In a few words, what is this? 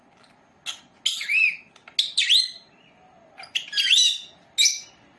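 parrot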